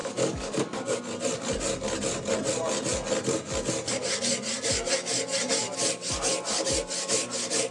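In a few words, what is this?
hand saw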